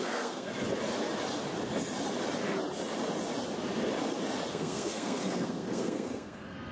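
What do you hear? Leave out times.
A Deutsche Bahn Intercity train of passenger coaches rushes past at speed with a dense rushing rumble.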